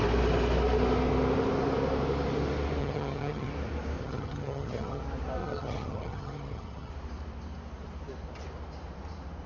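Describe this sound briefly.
Road traffic: cars passing close by, each swelling in and fading away.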